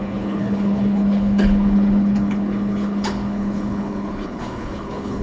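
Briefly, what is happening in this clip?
A steady low machine hum, with a few light clicks and knocks over it.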